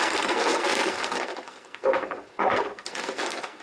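Plastic rice bag crinkling as it is twisted and folded shut, then two sharp knocks about two seconds in, the second the loudest.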